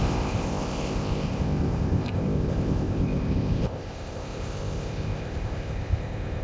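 Steady jet aircraft engine noise heard across an airport apron, a wide rumble and hiss, a little quieter from about three and a half seconds in.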